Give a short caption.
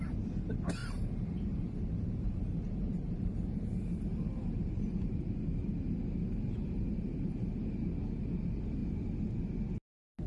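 Airliner cabin noise: the steady low rumble of the engines and rushing air heard from a window seat in flight.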